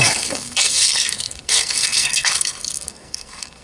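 Shovel scraping into bottle-dump fill full of glass, with clinks of glass shards and bottles: two long scrapes in the first half, then quieter.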